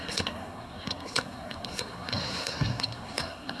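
A lighter struck again and again, a sharp click roughly every second, about five times.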